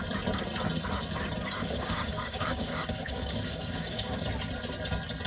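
Water running steadily from a storage tank's brass tap into a plastic jerrycan as it fills.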